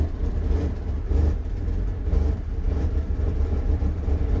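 Pickup truck engine idling unevenly from inside the cab, its rumble swelling and fading in a steady pulse a little faster than once a second. This is an idle surge with the RPM fluctuating, which the mechanic suspects comes from a faulty MAP sensor (code P0107, MAP sensor low voltage).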